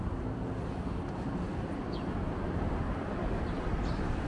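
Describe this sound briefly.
Outdoor city ambience: a steady low rumble of traffic and passers-by, with a few faint short high chirps.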